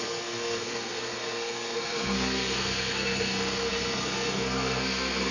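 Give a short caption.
Milling machine side-roughing a metal block with a long end mill under flood coolant: steady spindle and cutting noise.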